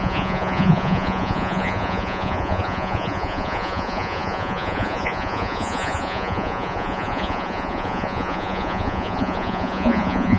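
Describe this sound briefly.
Steady rush of a swollen river flowing past the bank.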